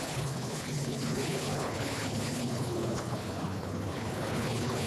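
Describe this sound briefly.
A field of dirt-track street stock race cars racing, loud engines revving and passing in a continuous din.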